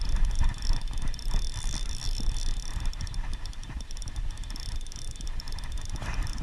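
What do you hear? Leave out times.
Spinning reel being cranked.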